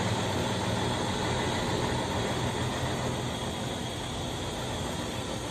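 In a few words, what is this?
truck engine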